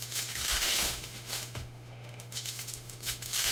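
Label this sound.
plastic wrapper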